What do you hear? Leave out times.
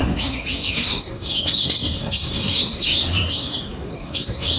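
Male American goldfinch singing.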